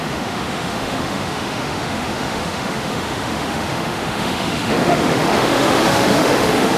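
Sea surf breaking on a beach: a steady rush of waves that grows louder about four and a half seconds in.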